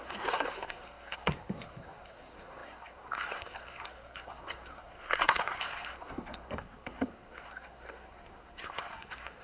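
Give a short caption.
Water splashing and sloshing beside a fishing boat in a series of irregular bursts as a hooked fish thrashes at the surface and is scooped into a landing net.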